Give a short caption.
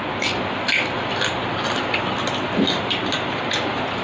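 Two people eating by hand from steel plates: a scatter of short clicks and smacks from chewing and from fingers on the plates.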